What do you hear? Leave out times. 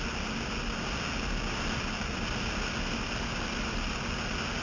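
Offshore racing catamaran running at high speed.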